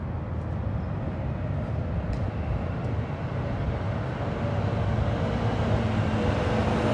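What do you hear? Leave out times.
Cars driving past on the bridge roadway.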